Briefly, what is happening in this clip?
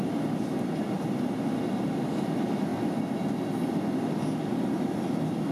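Airliner cabin noise in flight shortly after takeoff: the jet engines and rushing air make a steady low rumble that does not change.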